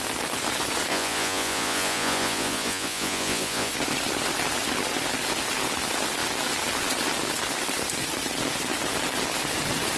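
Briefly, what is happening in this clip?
Heavy rain falling, a steady, even wash of drops on the surfaces around.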